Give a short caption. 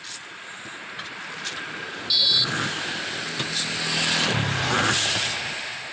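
Road traffic passing.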